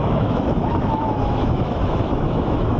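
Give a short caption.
Wooden roller coaster train running over its track, heard from on board: a loud continuous rumble and rattle with wind rushing over the microphone, and a few faint voices now and then.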